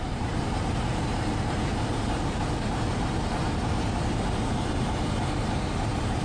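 British Rail Class 47 diesel-electric locomotive running slowly, its Sulzer twin-bank V12 diesel engine giving a steady drone.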